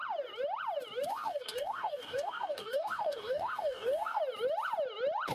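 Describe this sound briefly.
Police patrol car's siren yelping.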